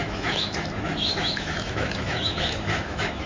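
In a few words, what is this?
chewing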